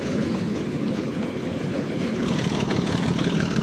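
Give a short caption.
Ja class steam locomotive 1275 working hard as it passes, with fast, even exhaust beats.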